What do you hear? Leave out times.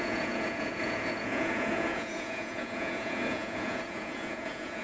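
Bench grinder running with a cutting tool bit held against its wheel.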